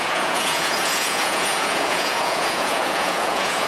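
PeruRail passenger train rolling slowly past, a steady rumble and rush of its wheels on the rails.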